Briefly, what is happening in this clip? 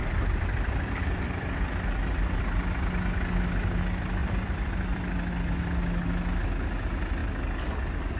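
Steady low vehicle engine rumble.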